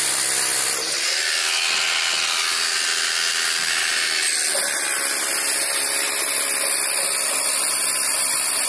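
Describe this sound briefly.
Corded hammer drill boring into a masonry wall, running continuously.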